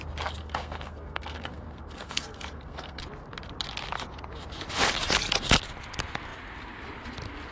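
Dry reed stems, twigs and dead leaves crackling and scraping against a camera as it is pushed through brush and picked up by hand, in many sharp clicks with a loud burst of crackling about five seconds in.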